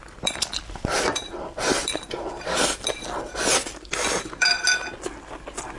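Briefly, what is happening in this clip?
Chopsticks clicking, clinking and scraping against a porcelain bowl, mixed with close-up mouth sounds of eating.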